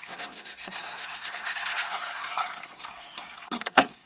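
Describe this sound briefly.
Raw chicken feet being washed by hand in a metal basin of water, sloshing and splashing.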